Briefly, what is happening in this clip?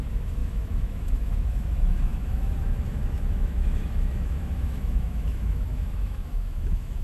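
Inside a moving car's cabin: steady low rumble of the engine and tyres on the road while driving slowly.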